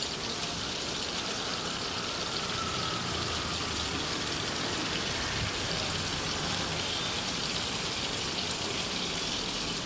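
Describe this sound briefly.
Beef steak frying in butter in a nonstick pan: a steady sizzling hiss with occasional small pops and crackles.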